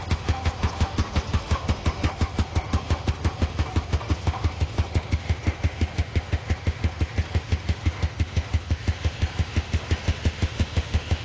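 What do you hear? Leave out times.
Rumely OilPull kerosene tractor engine running steadily on the belt, driving a sawmill, its exhaust firing in an even, rapid beat.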